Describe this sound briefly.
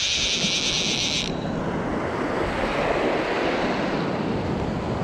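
Small waves washing on a shallow sand flat, with wind buffeting the microphone.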